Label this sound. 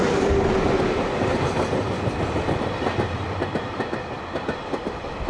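freight train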